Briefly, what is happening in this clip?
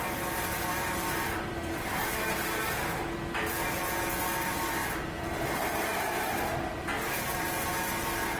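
Print-head carriage of an EXILE Spyder II direct-to-screen printer shuttling across the screen in unidirectional print mode.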